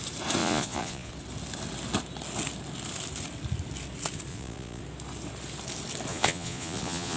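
Irregular rustling and crinkling of cut grass and a woven sack as the greens are pulled and stuffed in, with a few sharp clicks.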